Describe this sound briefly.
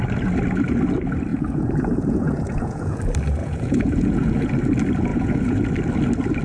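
Underwater sound of scuba breathing heard through a camera housing.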